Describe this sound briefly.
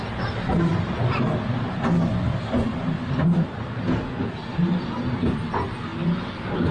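Carriage of the Scenic Railway, a steep cable-hauled incline railway, rumbling and clacking down its track, with frequent irregular clicks over a steady low rumble. Passengers' voices run underneath.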